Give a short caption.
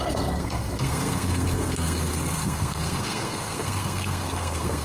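Radicchio quarters and lemon halves sizzling in oil in a hot cast-iron skillet.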